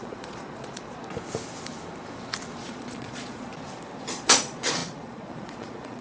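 Handling sounds from gloved hands working inside a plastic-lined stainless steel cake ring: a few faint taps, then two short scuffs about half a second apart, over steady low background noise.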